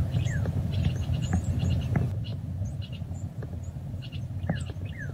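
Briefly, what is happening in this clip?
Small outdoor wildlife calling.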